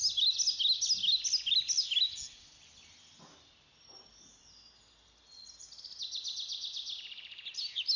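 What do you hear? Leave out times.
A songbird singing.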